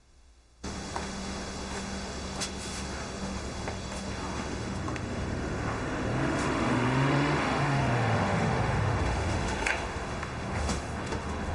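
Motor vehicle engine and road noise that starts abruptly about half a second in and builds to its loudest around the middle, the engine pitch rising and falling, with a few sharp clicks.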